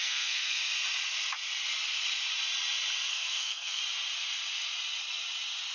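Air hissing steadily out of the opened quarter-turn valve of a Brownie's Third Lung hookah's inflatable float as hands press the float flat to deflate it.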